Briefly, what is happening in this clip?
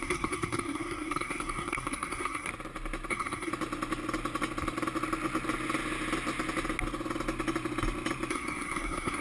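Yamaha Banshee quad's two-stroke twin engine revving hard.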